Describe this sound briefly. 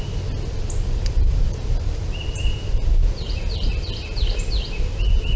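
Northern cardinal singing close by: series of quick down-slurred whistles alternating with runs of rapid, even repeated notes, over a constant low rumble.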